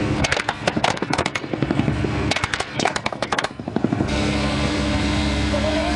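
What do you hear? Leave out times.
Boat engine running steadily.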